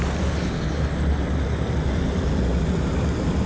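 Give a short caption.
Steady rumble of motor-vehicle engines running, over a constant rush of flowing water.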